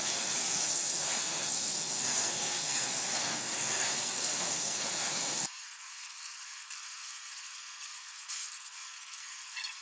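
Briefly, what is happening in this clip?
Oxyacetylene torch flame hissing while bronze brazing rod is melted into grooves cut in steel.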